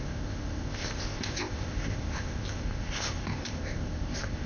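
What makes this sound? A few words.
room tone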